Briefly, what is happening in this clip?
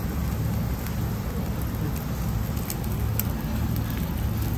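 Seafood sizzling on a grill, with scattered small pops and crackles, over a steady low hum.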